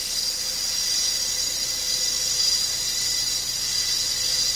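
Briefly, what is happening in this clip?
Airbus A400M Atlas's four TP400 turboprop engines running on the ground with propellers turning.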